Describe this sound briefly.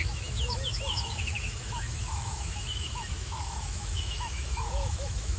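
Night-time wildlife calls: small animals chirping over and over against a steady low rumble.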